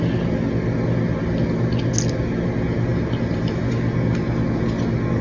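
Domestic tabby cat purring steadily, a low even rumble that goes on without a break. A brief light scratch comes about two seconds in.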